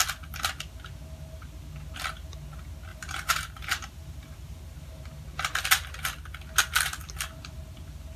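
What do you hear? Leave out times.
Rubik's brand 3x3 plastic cube being solved by hand: its layers turning with irregular clicks and clacks, some single and some in quick runs of several turns, with pauses between.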